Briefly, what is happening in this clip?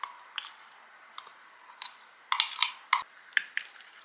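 Kitchen scissors snipping chives into egg in a glass measuring cup, sharp snips and clicks.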